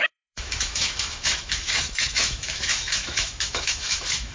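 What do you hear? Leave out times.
A dog barking in a quick run of short, loud barks, one of them sliding in pitch. After a sudden cut comes a quieter stretch of light, irregular clicks and rustles.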